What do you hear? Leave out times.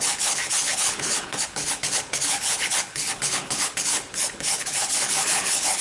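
Pencil scribbling rapidly on sketchbook paper in fast looping strokes.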